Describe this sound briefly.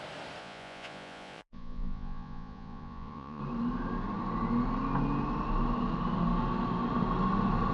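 Four-wheel-drive vehicles driving off-road on a dirt track, engines running in low gear. In the first part one vehicle gets louder as it approaches.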